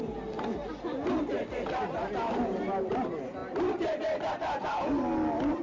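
A group of men shouting a haka chant together, loud and continuous.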